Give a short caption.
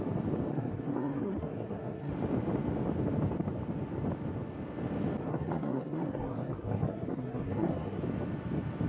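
Steady wind buffeting the microphone, a loud even rumble with no distinct events.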